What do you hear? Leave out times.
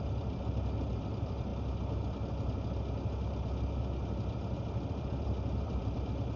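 Heavy diesel engine idling steadily: an even, low rumble that does not rev or change.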